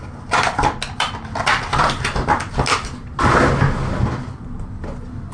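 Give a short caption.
A sealed hockey card box being handled and opened with a box cutter.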